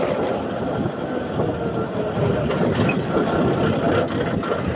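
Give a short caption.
Mahindra tractor's diesel engine running steadily under way, heard close up from the driver's seat.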